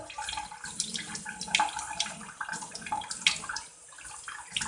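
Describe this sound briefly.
Kitchen tap running in a thin stream into a stainless steel sink while a small fish is rinsed and cleaned by hand under it, with irregular splashes.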